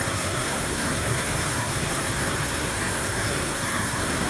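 Steady drone and hiss of factory machinery on an overhead-conveyor finishing line, with a constant low hum underneath and no changes.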